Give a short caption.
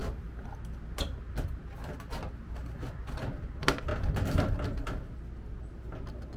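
Tin snips cutting a thin aluminum sheet: a run of short, crisp snips at an uneven pace, with the sheet flexing and rattling as it is cut.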